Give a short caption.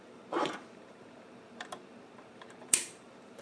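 Nylon cable tie being pulled tight, with short rasping zips of its ratchet.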